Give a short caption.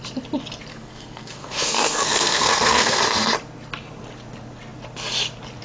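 A person slurping cold noodles out of a bowl of broth in several long, hissing slurps.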